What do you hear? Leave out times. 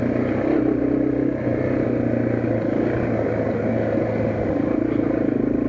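Yamaha TW200's single-cylinder four-stroke engine running under way on a dirt trail, its pitch rising and falling as the throttle is opened and closed.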